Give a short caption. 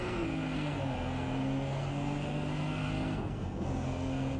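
Turbocharged BMW M3 drift car's engine, heard from inside the cockpit, running hard.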